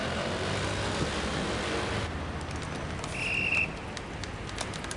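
Motor scooter riding through traffic: steady engine and road noise. About two seconds in it drops to quieter street sound with scattered ticks and two short high beeps.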